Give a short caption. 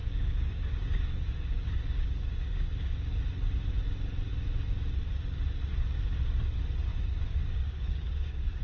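Suzuki GS500E's parallel-twin engine running at a steady pace under way, mixed with heavy low wind rumble on the camera's microphone.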